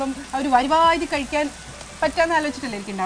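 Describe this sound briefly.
A woman talking throughout, over the faint sizzle of chopped onions and tomatoes frying in a non-stick pan.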